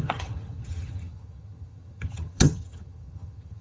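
Mostly quiet, with a soft tap and then one sharp click a little under two and a half seconds in, from a stamp being handled on the craft table while stamping a card.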